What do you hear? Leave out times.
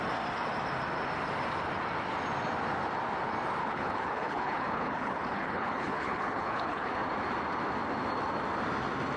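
General Motors diesel locomotive approaching and passing on the tracks.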